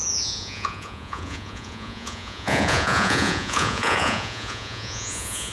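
A cluster of loud knocks and rattles, about three seconds in, lasting a little over a second: bottles and objects clattering on a wooden dressing table as a baby monkey scrambles among them. A faint short high chirp comes at the very start.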